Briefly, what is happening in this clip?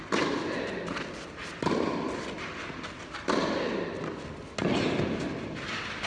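Tennis rally on an indoor clay court.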